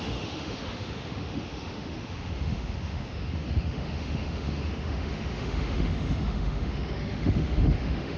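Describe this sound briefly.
Wind buffeting the microphone in irregular gusts, over traffic on a snowy road.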